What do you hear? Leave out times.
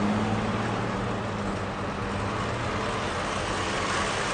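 Diesel locomotive (a GE C40-8W, V16 four-stroke) idling with a steady low hum.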